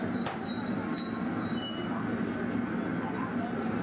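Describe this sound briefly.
Busy restaurant-kitchen noise: a steady rushing din with people talking in the background and a few scattered clicks and clatters.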